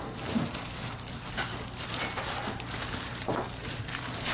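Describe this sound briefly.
Plastic food-service gloves crinkling as hands scoop and press a soft salad filling onto a slice of bread, with a few knocks and thuds, three of them sharper than the rest. A steady low hum runs underneath.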